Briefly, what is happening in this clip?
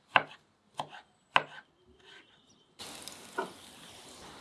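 Kitchen knife chopping diced tomatoes on a wooden cutting board.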